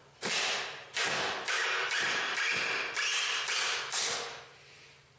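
Cordless drill/driver driving a screw into an MDF sled base in about eight short bursts, roughly two a second, each starting sharply and fading, stopping about four and a half seconds in. The screw is not drawing the fence down as wanted; the wrong screws are being used.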